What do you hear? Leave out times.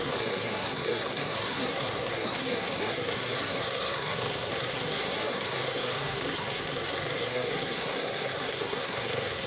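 ATV (quad) engine running steadily while the machine is ridden along.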